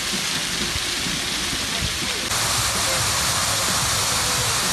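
Public fountain jets splashing into their basin: a steady, dense rush of falling water. It turns louder and brighter about two and a half seconds in, as a closer spray takes over.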